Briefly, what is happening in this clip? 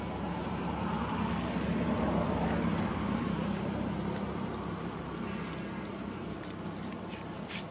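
A motor vehicle passing.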